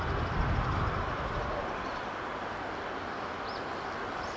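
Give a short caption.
Jet airliner on its landing rollout.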